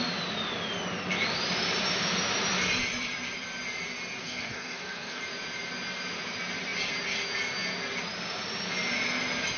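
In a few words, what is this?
power tool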